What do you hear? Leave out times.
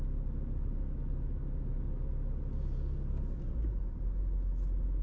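Inside the cabin of an Audi A4 B6 on the move, its 1.9 TDI four-cylinder diesel and the road noise make a steady low drone.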